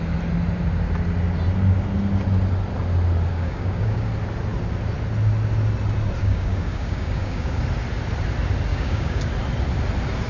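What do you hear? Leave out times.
Road traffic noise: a steady low rumble of passing cars and trucks.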